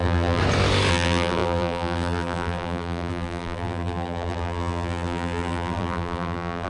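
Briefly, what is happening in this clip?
Street traffic: a steady low rumble of engines.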